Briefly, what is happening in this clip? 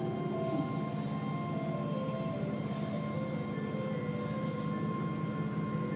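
Automatic tunnel car wash heard from inside the car: a steady rush of water spray and washing machinery working over the car.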